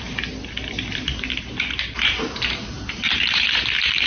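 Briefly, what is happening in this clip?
Plastic fidget slug toy clicking and rattling as its jointed segments flex while it is waved and twisted.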